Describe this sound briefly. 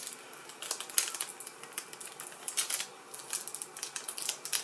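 Plastic and silver anti-static packaging bags rustling and crinkling in the hands as a small circuit board is unwrapped, in faint scattered crackles that come in a few busier bursts.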